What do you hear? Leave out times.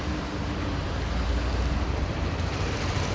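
Steady road traffic passing on a busy multi-lane avenue: a continuous low rumble of cars and heavier vehicles that swells and fades as they go by.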